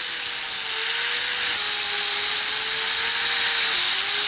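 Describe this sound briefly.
Angle grinder with an abrasive disc grinding a steel part held in a vise: a loud, steady grinding hiss over the motor's tone, which drops in pitch and recovers each time the disc is pressed harder into the metal.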